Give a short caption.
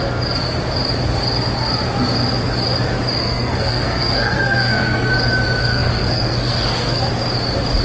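Cicadas singing in a steady, rapidly pulsing high buzz, with a low steady hum beneath.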